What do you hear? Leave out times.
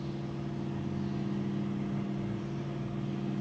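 Steady low electrical hum from the switched-on klystron power supply and bench equipment: a few even tones that swell and fall slowly and regularly.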